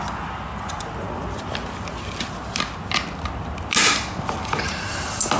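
Handling of a Shark vacuum cleaner's plastic-framed foam filter: a few light plastic clicks and one sharp knock about four seconds in, as it is set down on a tile floor.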